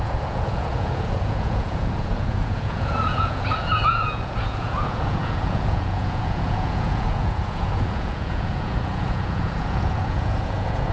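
Motorcycle engine running steadily as the bike rides along a rough village lane, with wind and road noise over the microphone. A few short high-pitched chirps come through about two and a half to three and a half seconds in.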